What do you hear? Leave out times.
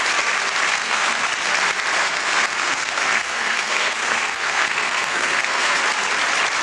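Audience applauding: dense, steady clapping that starts just after a violin and piano piece ends.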